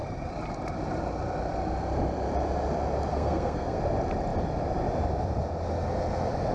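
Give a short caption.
Motorcycle engine running under way, its note stepping up and down as it accelerates and shifts through the gears, with a steady rush of wind and road noise over it.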